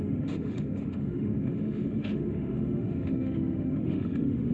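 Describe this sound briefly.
A steady low engine hum.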